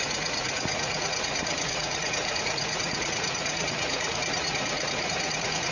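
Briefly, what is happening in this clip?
Generator engine running steadily at constant speed, an even mechanical drone with a fast, regular chatter.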